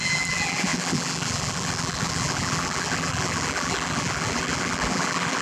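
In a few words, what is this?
passing vehicle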